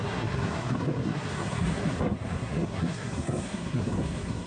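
A train rumbling past, with wind buffeting the microphone.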